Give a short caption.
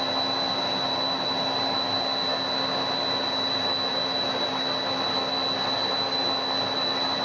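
Compact Cook Elite multicooker's motor blending hot vegetable soup at high speed: a loud, steady high-pitched whine over a rushing noise.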